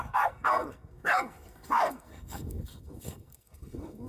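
A Boston terrier barking in quick, sharp barks, five of them in the first two seconds, at a push broom being pushed toward it.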